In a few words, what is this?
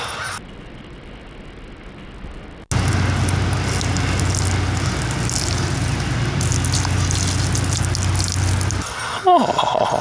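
urine stream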